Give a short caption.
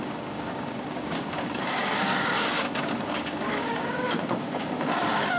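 Komatsu PC450 tracked excavator driving onto a lowboy trailer: its diesel engine runs steadily under the clank and knock of the steel crawler tracks on the trailer deck.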